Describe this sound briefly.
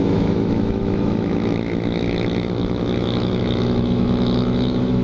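Honda Grom's small single-cylinder engine running at a steady cruise, heard from the rider's helmet.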